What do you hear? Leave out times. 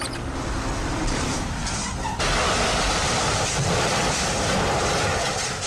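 Dense, steady noise like traffic or a passing vehicle, with a low rumble, sampled into an experimental noise track.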